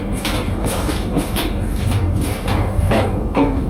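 Footsteps in sandals on a tiled floor, a few soft scuffs a second, walking away.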